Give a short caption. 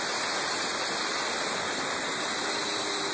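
Big supercharged engine in a small speedboat running hard at speed.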